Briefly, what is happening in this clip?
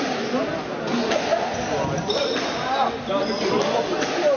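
Squash ball hits.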